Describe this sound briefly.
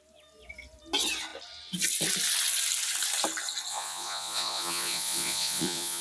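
A spatula clinks and scrapes against an aluminium wok.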